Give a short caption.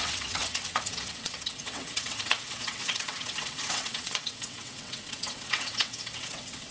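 Chicken pieces sizzling in oil in a frying pan, with the clicks and scrapes of tongs turning them.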